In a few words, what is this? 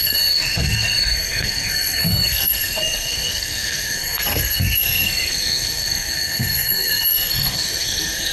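wood knocking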